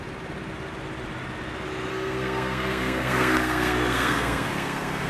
Cianjin District - Garbage truck arrived
Garbage truck arrived, Sony ECM-MS907, Sony Hi-MD MZ-RH1
高雄市 (Kaohsiung City), 中華民國